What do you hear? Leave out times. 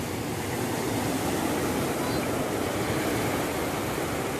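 Sea waves washing, with wind on the microphone.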